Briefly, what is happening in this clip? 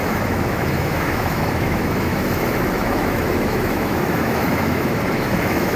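Army Black Hawk helicopter running close by, its rotors and turbine making a loud, steady din.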